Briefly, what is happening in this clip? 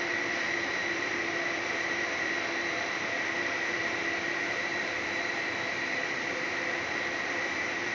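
HDPE/PP woven sack plant machinery running: a steady, loud mechanical noise with a constant high-pitched whine over a lower hum.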